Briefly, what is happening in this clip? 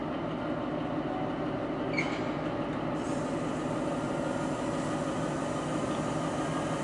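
A passing locomotive's wheels give a high, steady squeal, which ends at a cut.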